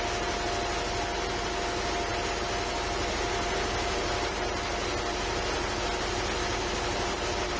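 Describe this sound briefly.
Quincy QR 325 reciprocating air compressor, fitted with an intake muffler, running steadily with a hum and a fast pulsing low rumble.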